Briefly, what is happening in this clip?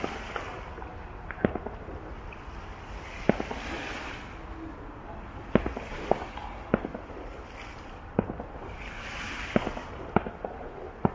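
Fireworks display: sharp bangs and pops going off at irregular intervals, sometimes several in quick succession, with stretches of crackling between them.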